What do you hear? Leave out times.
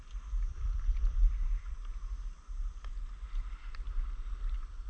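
Water sounds of a stand-up paddleboard being paddled over calm sea: a steady hiss of water with a few light splashes and drips, over a constant low rumble.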